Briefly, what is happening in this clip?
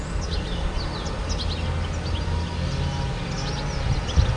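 European goldfinches twittering: a quick scatter of short, high chirps over a low rumble.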